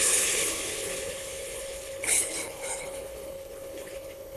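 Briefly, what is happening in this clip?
Onion, potato and soya chunks sizzling in oil in an aluminium pressure cooker.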